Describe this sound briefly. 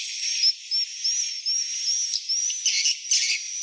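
Swiftlet call track: rapid, high-pitched chirping twitter of swiftlets, played as a lure to draw the birds into a nesting house.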